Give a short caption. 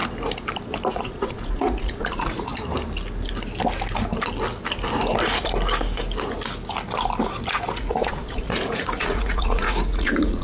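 Close-miked chewing and biting of a mouthful of tteokbokki and fried snacks.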